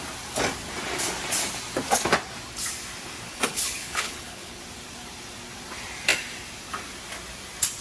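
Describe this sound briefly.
Industrial thermoforming machine running, with a steady low hum and irregular clusters of mechanical clanks and hissing.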